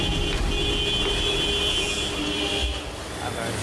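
Busy city street traffic: a continuous rumble of vehicles with a high, steady tone, horn-like, that holds until about three seconds in and then stops.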